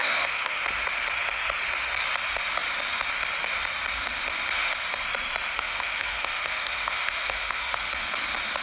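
Radio static from a spirit box scanning through stations: a steady hiss with faint scattered ticks, left running as answers to a spoken question are listened for.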